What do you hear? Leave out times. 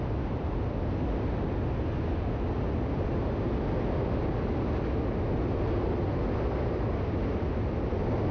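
Steady rush of wind on the camera microphone while riding a bicycle through city streets, heavy and low, with no change over the stretch.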